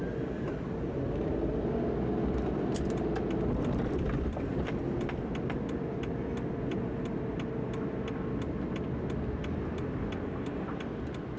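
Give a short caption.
Car driving in city traffic: steady engine and road noise.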